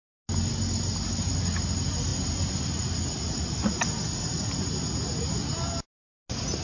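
A steady, high-pitched drone of insects over a low background rumble, broken twice by brief dead silences, with a couple of faint clicks about three and a half seconds in.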